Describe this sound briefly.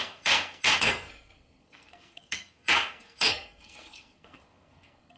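Hand hammer striking a steel chisel to cut battle-damage nicks into a forged steel hammerhead on an anvil.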